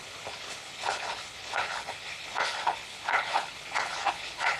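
Kitchen knife slicing tomatoes and knocking on a wooden cutting board: a run of sharp taps, about six strong ones with softer ticks between, starting about a second in.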